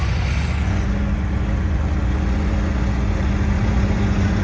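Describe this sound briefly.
Heavy vehicle engine running steadily.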